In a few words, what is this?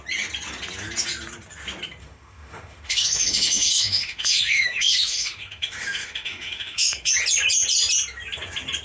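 bird flock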